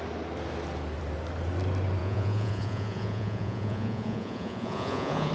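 Car engine idling with a low, steady hum. About four and a half seconds in, an engine note rises in pitch as a car accelerates.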